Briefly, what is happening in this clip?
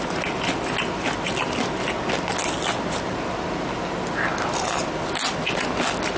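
Crisp pan-fried kimchi pancake being eaten: irregular crunches and crackles.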